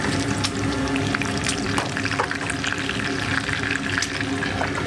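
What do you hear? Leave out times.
An egg frying in oil in a small pan, sizzling steadily.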